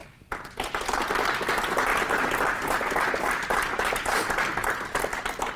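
Audience applauding, starting about half a second in and fading out near the end.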